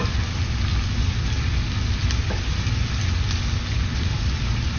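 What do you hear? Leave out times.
Chopped red onion, ginger and garlic sizzling steadily in hot oil in a stainless steel pan, over a steady low hum.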